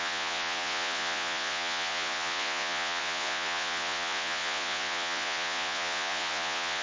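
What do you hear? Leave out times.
Heavy rain falling, a dense, even hiss that holds steady throughout.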